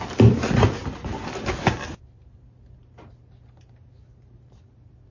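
Cardboard shipping box being pulled open by hand, a rustling, crackling handling noise with sharp clicks of the flaps and plastic packing for about two seconds. It then cuts off abruptly to near silence.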